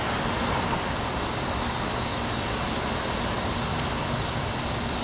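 Insects chirring steadily in a high-pitched band that slowly swells and fades, over a low background hiss.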